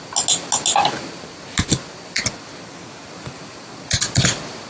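Light keystrokes on a computer keyboard: a quick run of about five key presses in the first second, two single taps, then another quick cluster of clicks about four seconds in.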